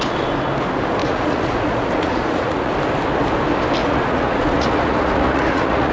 Soundscapes > Urban
Old recording, made probably with phone, during my 2015 January work commute. Part 6: My train This is the moment when my train arrives. You can hear it comming and some loud PA.
train, public